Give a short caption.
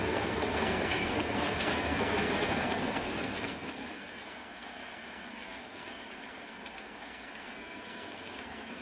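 Passenger train coaches rolling past, their wheels clacking rhythmically over the rail joints.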